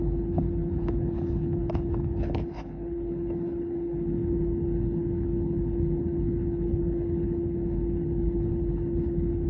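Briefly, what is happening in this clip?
Cabin noise aboard an Airbus A321neo: a steady jet-engine drone with one strong constant tone over a low rumble.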